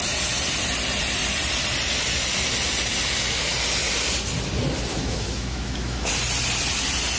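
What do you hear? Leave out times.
Carpet-cleaning extraction wand spraying hot water onto carpet and sucking it back up: a loud, steady hiss over a low rumble.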